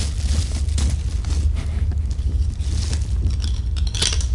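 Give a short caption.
Bubble wrap crinkling and crackling as a pair of sunglasses is pulled out of it and handled.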